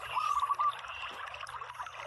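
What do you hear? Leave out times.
Female zebra dove (local perkutut) calling.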